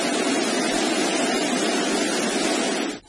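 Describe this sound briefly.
Steady, loud hiss and static from a raw voice-recorder file, with a denser murmur in its lower range.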